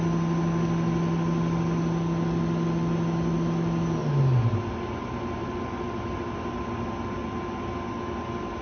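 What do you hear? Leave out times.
Citizen L12VII CNC Swiss-type lathe spindle running with a steady whine.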